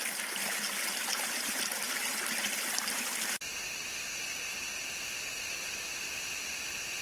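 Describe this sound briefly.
Rushing water of a waterfall cascading over rocks.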